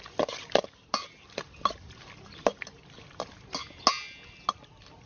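Raw squid pieces being tossed and mixed by hand with seasoning in a stainless steel bowl: wet squelching with irregular sharp taps and clinks against the metal bowl, the loudest a little after four seconds in.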